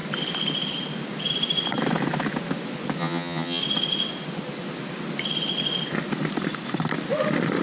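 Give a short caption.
Spinning rod and reel being cast and worked by hand, with a few sharp clicks.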